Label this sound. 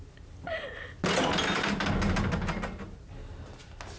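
door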